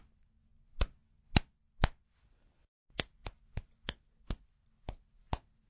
Sound effects > Human sounds and actions
Real hand slaps palm hit body arm touch Humdrum
Natural sound of an arm being touched.